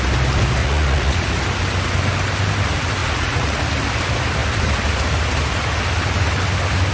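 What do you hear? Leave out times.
Heavy rain falling steadily and splashing on wet pavement and puddles close by, with a steady low rumble underneath.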